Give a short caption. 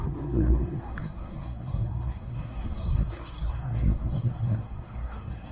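Birds chirping and calling.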